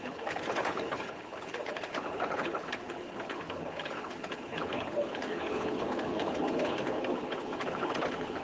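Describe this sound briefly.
Train riding noise heard from inside a carriage, with rattling and many sharp clicks from the running gear.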